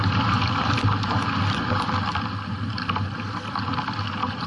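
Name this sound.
kayak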